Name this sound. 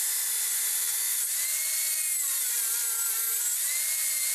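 angle grinder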